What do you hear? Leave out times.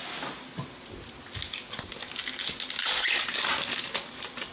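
Foil trading-card packs being crinkled and torn open by hand.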